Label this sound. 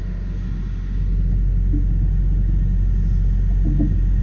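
engine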